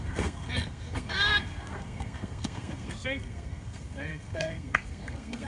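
Mostly voices: scattered shouts and calls from players and spectators, with one long drawn-out shout about one and a half seconds in and a voice calling "stay, stay" near the end, over a steady low rumble.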